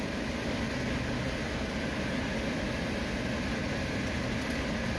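Steady low rumble of a running car, heard from inside the cabin.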